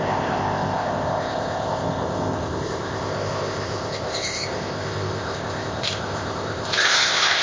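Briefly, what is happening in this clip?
Vermeer BC1000 brush chipper running steadily at speed.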